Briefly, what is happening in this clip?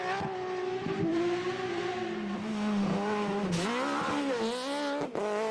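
Rally car engines at full throttle, one car after another. The engine note climbs and drops back in steps at each gearshift.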